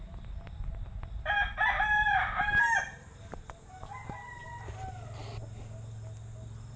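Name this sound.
rooster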